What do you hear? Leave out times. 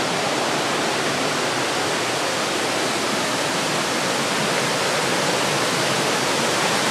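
Kuang Si waterfall's tiered cascades: a steady rush of water spilling over rock ledges, growing slowly louder as the falls come closer.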